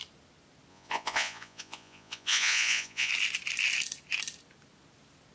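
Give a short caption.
Small decorative charms and beads poured from little containers into a glass bowl of clear glue, clattering and clicking as they tip out. There are two clusters.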